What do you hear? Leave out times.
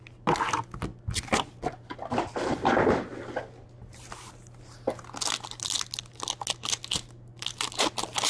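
Hockey card packs being torn open by hand: plastic and foil wrappers crinkling and tearing in short, irregular bursts.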